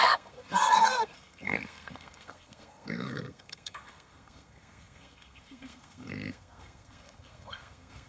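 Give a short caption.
Young pig squealing while it is held and carried.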